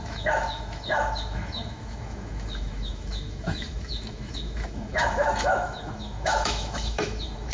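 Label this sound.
chopping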